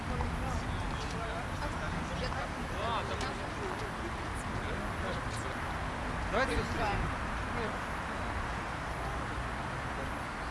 minsk, october square, live forever
Minsk, Belarus, 20 August 2009, 20:32